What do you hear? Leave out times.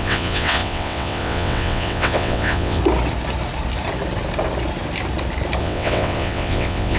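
Several cats eating dry kibble from a bowl: irregular small crunches and clicks of chewing and of kibble against the dish.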